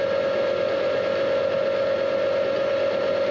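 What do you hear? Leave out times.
Metal lathe running, turning a metal bar down to size while the carriage moves along it. The sound is a steady whine over a noisy hiss, with no change in pitch.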